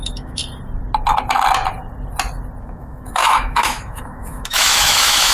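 Small metallic clicks and clinks as two bolts are threaded in by hand, fastening a seal-installation tool to an engine's crankshaft nose. About four and a half seconds in, a loud steady hiss starts and holds.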